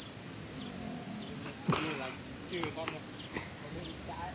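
Steady high-pitched drone of forest insects, with one sharp click about two seconds in.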